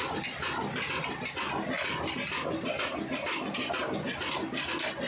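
A 35 hp desi Ruston-type diesel engine running steadily under the belt load of a flour mill, with an even, slow beat of about two firing strokes a second.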